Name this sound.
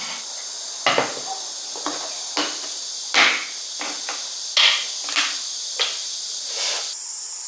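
wood blocks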